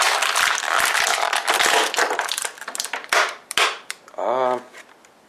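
A stiff clear plastic blister pack being handled and pried open, crackling and crinkling with many sharp snaps, thinning out to a few clicks about halfway through.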